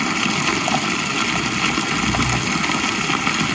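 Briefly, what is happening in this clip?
Running water, a rushing mountain river and water falling and splashing, in several clips joined by abrupt cuts.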